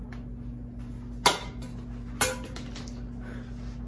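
A steady low electrical hum, with two sharp clicks about a second apart near the middle.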